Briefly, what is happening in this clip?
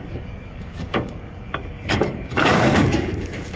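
Heifer's hooves knocking on the steel floor of a stock trailer as she walks out, a few separate clunks.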